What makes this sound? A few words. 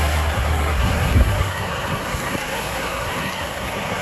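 tractor engine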